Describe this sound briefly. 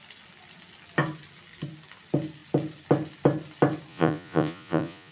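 Cauliflower, potato and green beans sizzling in mustard oil in a frying pan, a steady hiss that slowly fades.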